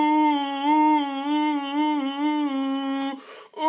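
A person humming one buzzy, sustained note with small regular dips in pitch. The hum breaks off briefly near the end and starts again.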